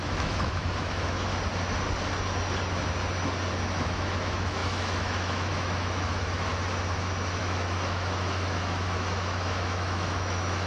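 Interior of an R68 New York City subway car running between stations: a steady, even rumble of the train in motion with a strong low hum underneath.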